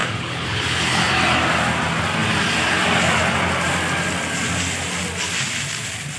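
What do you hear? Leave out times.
A motor vehicle passing by.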